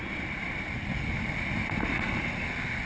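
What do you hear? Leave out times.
White four-by-four driving along a dirt track, heard through a camera mounted outside the body: a steady rumble of engine and tyres with wind on the microphone.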